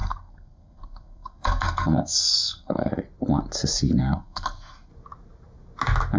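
Computer keyboard keys clicking in short runs of typing, with a man's voice saying a few indistinct words from about one and a half seconds in.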